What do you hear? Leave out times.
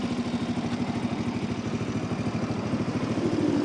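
Suzuki DR-Z400SM's single-cylinder four-stroke engine running through a Yoshimura slip-on muffler.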